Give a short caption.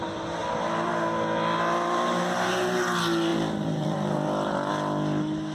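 Historic rally cars' petrol engines revving hard along a tarmac stage, the pitch climbing through each gear and dropping on the shifts and on lifting off for the bends; several car passes cut together.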